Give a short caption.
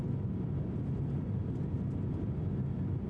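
Steady airliner cabin noise inside an Airbus A350-900 descending toward landing: an even low rumble of airflow and its Rolls-Royce Trent XWB engines, with a faint steady high tone.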